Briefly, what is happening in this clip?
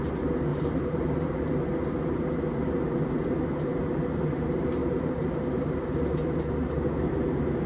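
Steady cabin drone of an Airbus A321 in flight, a deep, even rush of engine and airflow noise.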